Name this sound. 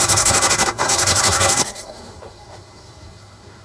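sanding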